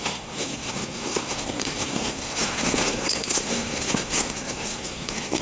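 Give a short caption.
Climbing hardware being handled on a fixed rope: irregular light metallic clicks and rattles of carabiners and an ATC belay device, over a low rustle of rope and gloves.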